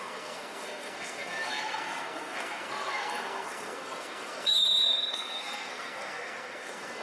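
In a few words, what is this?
whistle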